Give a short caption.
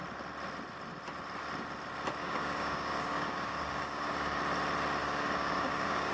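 The logger/baler's Detroit diesel engine running steadily at idle.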